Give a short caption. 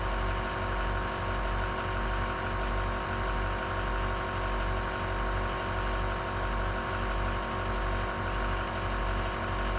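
Smittybilt 2781 12-volt single-piston air compressor running as it inflates a Ford F-350's dually tire to about 80 psi, over the truck's engine idling.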